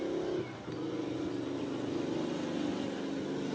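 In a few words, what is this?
vehicle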